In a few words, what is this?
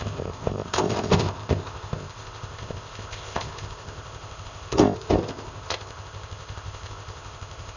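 engine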